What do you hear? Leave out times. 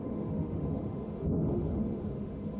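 Thunder rumbling over steady rain.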